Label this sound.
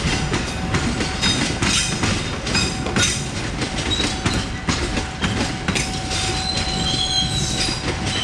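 train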